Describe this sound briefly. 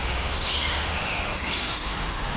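Woodland ambience: several birds chirping and calling over a low steady background rumble.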